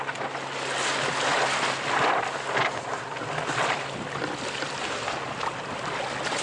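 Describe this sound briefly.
Sea water rushing and slapping along the hull of an inflatable kayak under way in choppy water, with gusts of wind on the microphone in louder surges.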